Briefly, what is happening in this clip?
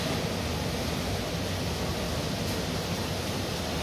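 Steady industrial noise on a hog-processing line: an even rushing hiss with a low hum underneath, with no distinct knocks or clanks.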